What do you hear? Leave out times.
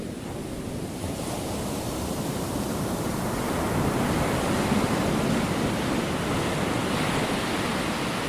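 Ocean surf: waves breaking and washing up the beach, a steady rushing that swells and fades in three long surges.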